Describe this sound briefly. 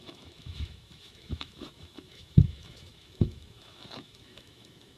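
Scattered soft thumps and scuffling taps from a kitten playing on carpet and from the handheld phone being jostled.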